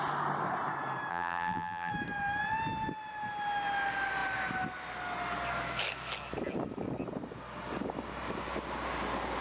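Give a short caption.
Fire apparatus going by on a road, with engine and tyre noise.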